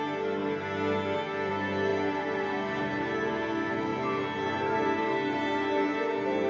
"Le Solar" - La Comète - St-Etienne
Orchestre du Conservatoire Régional de St-Etienne
Extrait du concert.
ZOOM F3 + AudioTechnica BP 4025